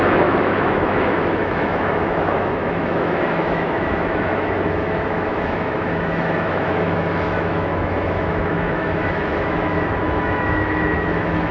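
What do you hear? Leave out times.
Boeing 777-300 jet airliner on its landing roll on a snowy runway.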